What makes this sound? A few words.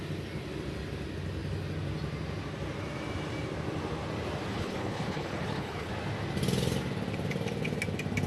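vehicle engine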